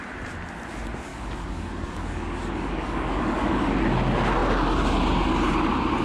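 A car passing close by on the street, its engine and tyre noise swelling to a peak about four to five seconds in, then fading as it drives away.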